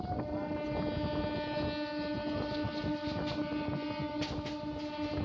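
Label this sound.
train horn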